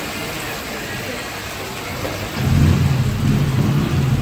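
Hot oil sizzling steadily in a steel kadai on a gas stove. About two and a half seconds in, a louder low engine hum joins it and drowns out the sizzle.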